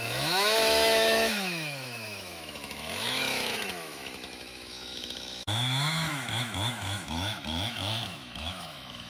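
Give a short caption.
Stihl two-stroke chainsaw running, its engine pitch repeatedly rising to full throttle and dropping back.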